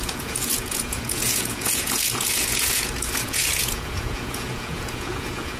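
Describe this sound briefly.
Thin plastic food bag crinkling as hands handle a wrapped footlong, in a few bursts.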